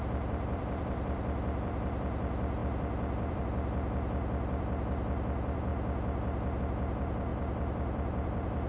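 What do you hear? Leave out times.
A steady, low mechanical drone with a fine, even pulse, running unchanged throughout.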